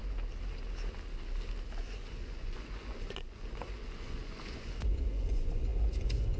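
Wind buffeting the microphone as a gusty low rumble, growing louder about five seconds in, with a single sharp click partway through.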